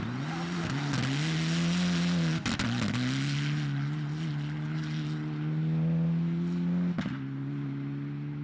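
Mitsubishi Lancer Evolution rally car at full throttle on a snowy gravel stage, its engine revving up and dropping through several quick gear changes, with the hiss of tyres and spray on the loose surface. A sharp crack comes at a shift about a third of the way in, and another near the end.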